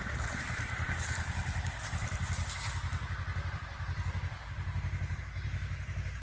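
Electric-motor-driven oil-well pumpjack running: a steady low hum with a quick, even pulse. A brief thump comes right at the start.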